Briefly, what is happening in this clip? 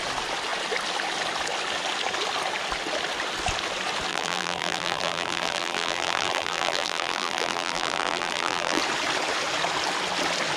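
Fast water rushing and splashing down a narrow field channel onto a mesh net fish trap, a steady gushing flow.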